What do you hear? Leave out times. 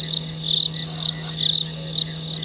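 Cricket chirping in an even, unbroken series of short, high-pitched pulses, over a steady low hum.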